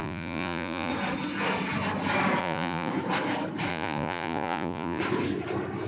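Airplane passing overhead: a rushing aircraft engine noise that swells toward the middle and eases off near the end.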